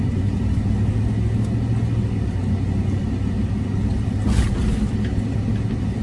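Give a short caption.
Pickup truck driving on a city street, heard from inside the cab.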